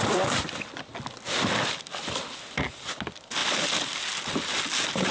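Plastic bubble wrap rustling and crinkling in irregular bursts as it is pulled out of a cardboard box, with a few sharp knocks.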